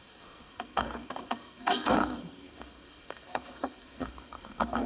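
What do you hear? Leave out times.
Scattered, irregular small clicks and knocks.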